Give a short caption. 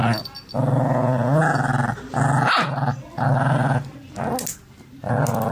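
Small long-haired dog growling in repeated short bouts, broken by a few sharp barks.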